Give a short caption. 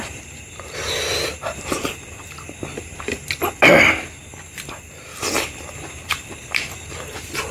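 Close-miked eating of rice and mutton curry by hand: wet chewing and lip-smacking with small clicks, broken by a few louder wet mouth sounds.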